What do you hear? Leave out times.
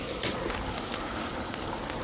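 A small woodland stream runs steadily, with twigs and undergrowth rustling and crackling underfoot.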